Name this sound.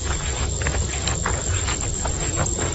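footsteps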